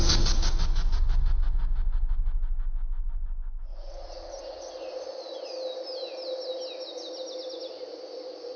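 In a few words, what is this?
ambience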